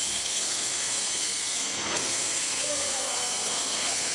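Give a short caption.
Octans-126T automatic thermal laminator running while laminating printed sheets with OPP film: a steady hissing, rubbing machine noise from its rollers and sheet transport. A few brief knocks come through it at scattered moments.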